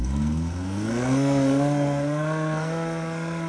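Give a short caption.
Vehicle engine accelerating.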